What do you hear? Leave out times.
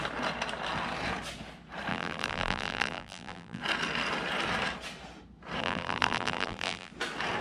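Hand roller tool being pushed along the edge of a metal flashing panel, rolling it over into a 3/4-inch hem.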